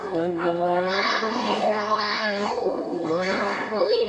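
A man reciting the Quran aloud in Arabic, chanting in long held notes that bend and glide in pitch.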